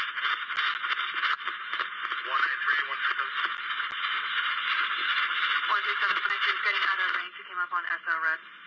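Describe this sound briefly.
Police two-way radio traffic with narrow, tinny bandwidth: hiss with voices too garbled to make out.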